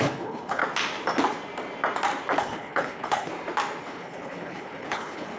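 Table tennis ball clicking off rubber paddles and bouncing on the table in a fast rally, a quick run of sharp ticks. The ticks stop about four seconds in, with only a couple of scattered taps after.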